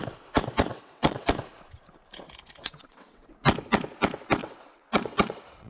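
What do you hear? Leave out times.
Pistol shots fired in quick pairs and short strings during a practical-shooting stage, with brief pauses between strings.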